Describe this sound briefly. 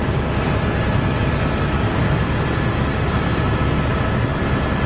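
Helicopter in flight heard from inside the cabin: a loud, steady drone of rotor and engine, with thin steady tones above it.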